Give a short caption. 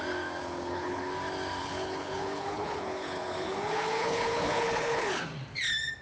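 Fox-body Ford Mustang drag car doing a burnout.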